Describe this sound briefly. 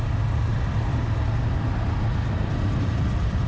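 Honda 400X parallel-twin motorcycle engine running at a steady cruising speed, with wind rushing over the microphone.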